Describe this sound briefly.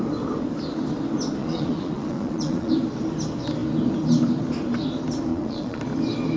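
Small birds chirping repeatedly in short high calls, over a steady low buzz of insects around a flowering bottlebrush.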